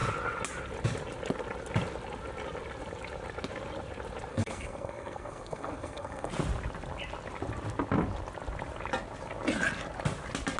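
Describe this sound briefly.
Pork simmering in a dark sauce in an aluminium pot, with scattered clicks and knocks as peeled quail eggs are tipped in from a tray and stirred with a metal ladle.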